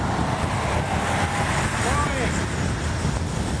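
Wind buffeting the microphone of a camera riding on a moving bicycle: a steady low rumble, with a faint voice briefly about halfway through.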